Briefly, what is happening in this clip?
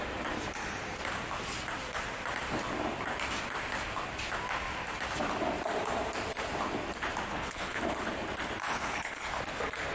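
Table tennis ball knocking back and forth on the table and the paddles in a rally: a steady run of short, sharp clicks.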